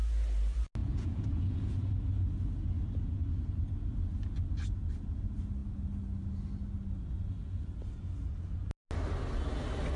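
Steady low rumble of a car driving, heard inside the cabin. There are a few faint clicks, and the sound breaks off briefly about half a second in and again near the end.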